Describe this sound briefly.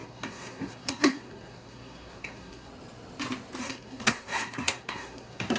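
Kitchen dishes and utensils clinking and knocking together in quick, irregular runs.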